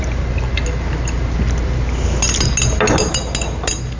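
Glass test tubes handled during a liquid transfer: a faint trickle and light ticks as liquid is poured from one test tube into another. Then, from about two and a half seconds in, a quick run of light glass clinks with a high ringing as the tubes touch each other and the rack.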